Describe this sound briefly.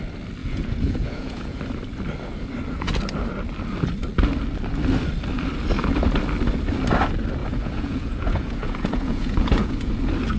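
Transition Patrol full-suspension mountain bike descending a rough dirt trail: tyres rolling over dirt and rock, with frequent clicks and rattles from the bike over bumps and a steady low rumble.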